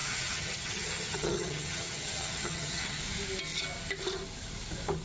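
Julienned ginger, galangal, shallots and lemongrass sizzling in hot oil and a little water in a wok, stirred and pushed around with a wooden spatula.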